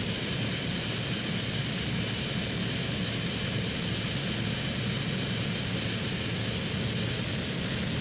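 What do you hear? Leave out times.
Harsh noise wall: a steady, unbroken mass of dense distorted noise with a deep rumble underneath and hiss on top.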